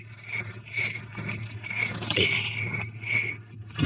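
Crickets chirping, short high chirps repeating about twice a second, over a steady low hum. A single sharp knock about two and a half seconds in.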